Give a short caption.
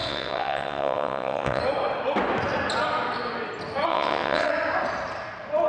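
Basketball being dribbled and bouncing on a gym floor during play, with repeated short impacts, under indistinct shouting and talk from the players that echoes around the gymnasium.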